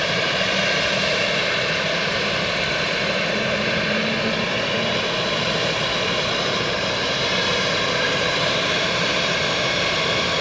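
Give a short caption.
A medical helicopter's turbine engines and rotors run steadily on the helipad ahead of liftoff. Several high steady whine tones sit over a constant rotor and engine rush.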